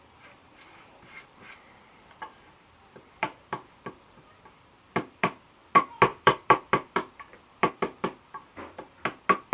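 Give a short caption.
Wood chisel tapped with a mallet, chipping out the neck pocket of a wooden bass body.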